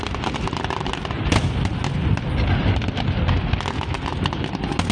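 Fireworks display: a dense run of sharp crackles and pops over a continuous low rumble of shell bursts, with one louder bang about one and a half seconds in.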